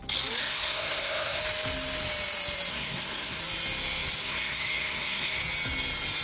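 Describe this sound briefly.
Handheld power tool grinding down the long nose of a knife blade to lighten it. Its motor tone dips in pitch and recovers again and again as it is pressed into the work, over a steady grinding hiss.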